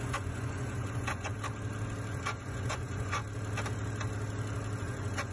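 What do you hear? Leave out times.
BMW petrol engine idling steadily, with a fast, irregular ticking and clicking on top of the hum. This is the unexplained engine noise whose source has not yet been found.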